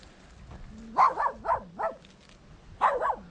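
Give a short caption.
A dog barking in two quick runs of about four barks each.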